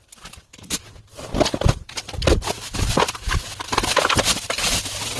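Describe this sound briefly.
Plastic bag and bubble-wrap packaging rustling and crinkling as the parts are unpacked from a cardboard box.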